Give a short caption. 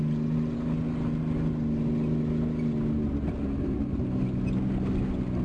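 Vehicle engine heard from inside the cab while driving a rough mountain dirt road, its pitch rising and falling as the revs change.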